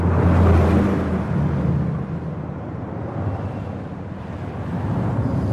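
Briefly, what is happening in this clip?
Fast road traffic on a trunk road, vehicles passing one after another in a steady roar of engine and tyre noise.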